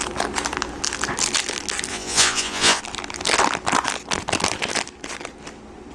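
Plastic wrapper of a baseball card pack being torn open and crinkled: a rapid run of crackles that stops about four and a half seconds in.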